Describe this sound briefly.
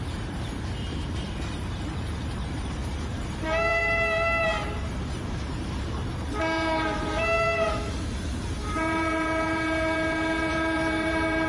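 Darjeeling Himalayan Railway narrow-gauge toy train running, a steady rumble of wheels and coach, while its horn sounds several times.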